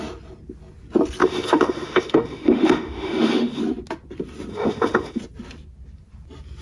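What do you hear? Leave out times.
Handling sounds at a pine night stand's cable compartment.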